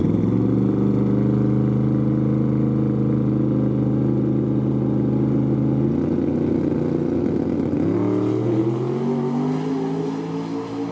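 Twin-turbo Fox-body Mustang drag car's engine held at a steady high rpm on the starting line. About six seconds in it launches with a rough burst, and the engine note then rises in pitch as the car pulls away down the track.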